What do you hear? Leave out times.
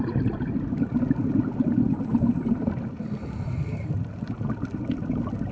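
Scuba diver breathing through a regulator underwater.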